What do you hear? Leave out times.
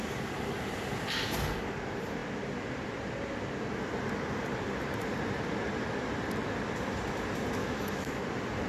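Inside an R160A subway car.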